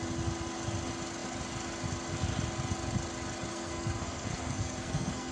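Noctua NF-P12 redux 120 mm PC case fan running on its low speed setting: a steady soft whir of air with two faint steady hum tones.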